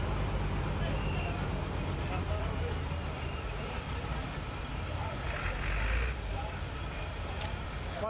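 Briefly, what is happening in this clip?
Vehicle and road rumble heard from the open back of a moving truck: a loud, steady low drone with uneven surges in the bass, and faint voices underneath.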